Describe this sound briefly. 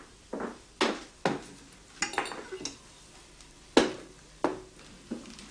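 Dishes and cutlery clinking and knocking on a laid dinner table as a meal is served: a string of separate clinks.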